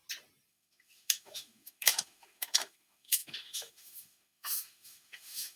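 Felt-tip pen writing on grid paper in a notebook: a run of short, quick scratching strokes with brief pauses between them.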